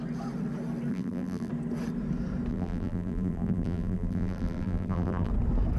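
Boat motor running steadily, an even low hum, with wind rumbling on the microphone and growing louder near the end.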